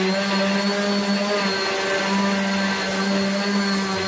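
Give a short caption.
Electric random orbital sander running steadily as it sands the face of a willow cricket bat: an even motor hum with overtones over the hiss of the sanding disc on the wood.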